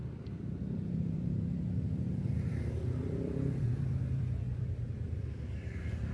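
City road traffic passing close by: motorcycles, cars and minibuses, their engines making a steady low hum with swells as vehicles go past.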